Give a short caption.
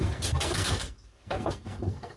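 Knocks, clatter and scrapes of wooden rods and boards being handled and moved, in three busy stretches.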